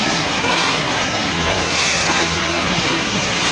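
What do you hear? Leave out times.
Steady electric hum of an industrial sewing machine's motor over a dense clatter of workshop machinery, with a few short, brighter bursts of noise.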